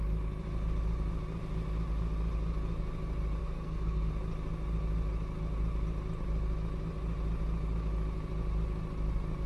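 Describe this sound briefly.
Engines idling steadily in stationary traffic: a Honda CBR400RR's inline-four and a bus idling right alongside, with a deep rumble underneath.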